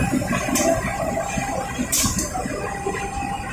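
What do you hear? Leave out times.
Trains rolling slowly through a railway yard.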